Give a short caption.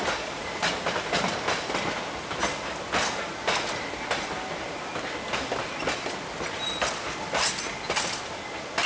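Narrow-gauge passenger cars rolling past at low speed, their wheels clicking and clanking irregularly over the rail joints.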